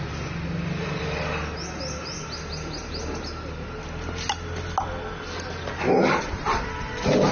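German Shepherd barking twice, the barks a little over a second apart in the second half, after two sharp clicks a moment earlier.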